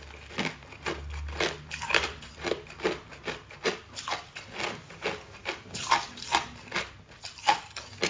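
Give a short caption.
Ice cubes being bitten and crunched between the teeth.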